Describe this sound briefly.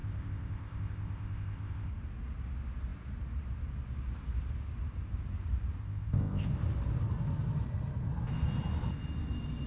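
Low rumble of a city tram and street traffic.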